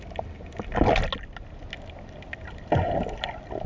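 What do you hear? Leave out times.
Muffled underwater sound picked up by a submerged camera: water gurgling and moving, with a few sudden louder rushes and some low knocks.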